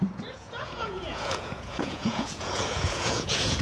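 Rustling handling noise on a phone microphone as the phone is moved about over grass, with one sharp knock about two seconds in and faint voices.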